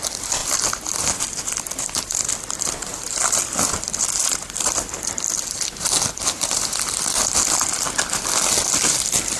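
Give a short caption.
Plastic shrink-wrap on a DVD case being picked at, torn and peeled off by hand.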